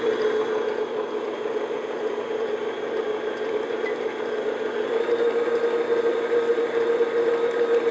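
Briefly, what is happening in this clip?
Electric stand mixer running steadily, its flat beater beating eggs into butter cake batter in a glass bowl.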